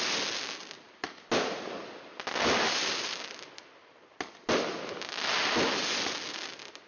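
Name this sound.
firework cake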